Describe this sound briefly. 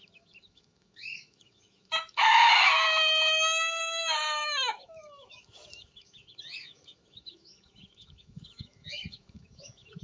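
Ducklings peeping in high, scattered chirps.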